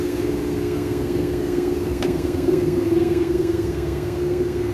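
Steady motor hum with a low rumble beneath it, and a single sharp click about two seconds in.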